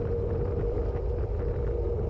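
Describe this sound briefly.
Steady, loud wind rumble on the microphone of a camera riding on a road bicycle at speed in a group, with a steady drone held at one pitch throughout.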